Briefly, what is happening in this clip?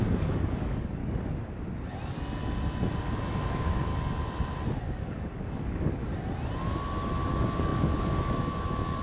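Brushless electric motor and propeller of a radio-controlled FPV plane, heard through the onboard camera's microphone over steady wind rush.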